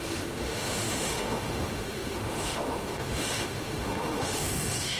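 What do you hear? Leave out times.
Chalk drawing lines on a chalkboard: a series of short scratchy strokes.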